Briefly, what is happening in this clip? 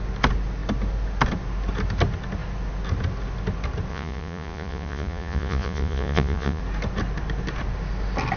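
Irregular keystrokes on a computer keyboard as a name is typed, over a low steady hum.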